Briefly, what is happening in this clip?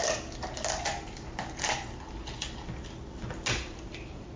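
Kitchen poultry shears cutting along a raw whole chicken's backbone: a run of sharp snips and crunches as the blades close through bone, coming in clusters with short pauses between.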